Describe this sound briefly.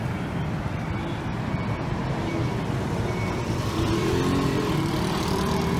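Road traffic: motorcycles and cars passing on a city road, with a steady low engine hum.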